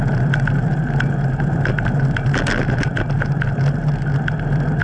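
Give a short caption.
Steady rumble and rattle of a bicycle riding over a paved sidewalk, picked up by a camera mounted on the handlebars, with a few sharper knocks from bumps in the paving.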